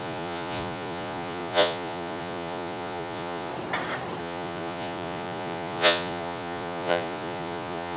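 A large drum fan running steadily, with four sharp metallic clinks from hand work in the engine bay, about one and a half, three and a half, five and a half and six and a half seconds in.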